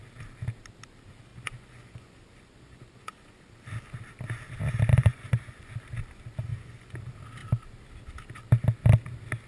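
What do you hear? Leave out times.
Skis scraping and sliding through soft, tracked snow on a descent, with irregular knocks and clicks.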